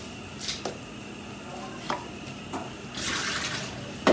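Kitchen tap running briefly into a plastic cup at a stainless-steel sink near the end, after a few light clicks of plastic kitchenware. A sharp knock, the loudest sound, follows just after the water stops.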